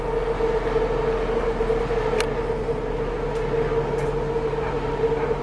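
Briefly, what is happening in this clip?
A steady mechanical hum carrying a held mid-pitched tone, dipping a little early on and swelling slowly after.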